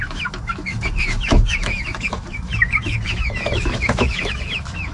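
A flock of young chickens calling, many short high falling peeps and clucks overlapping without a break. One sharp knock sounds about one and a half seconds in.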